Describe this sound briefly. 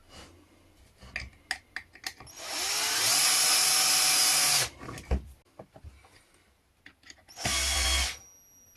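Parkside cordless drill driver driving screws into chipboard.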